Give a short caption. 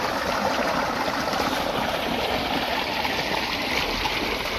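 Water gushing steadily from a tubewell's outlet pipe into a concrete tank, growing gradually louder.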